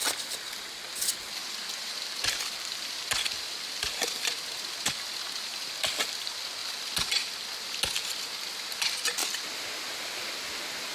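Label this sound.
duck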